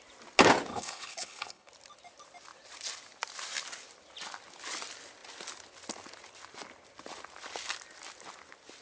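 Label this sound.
car door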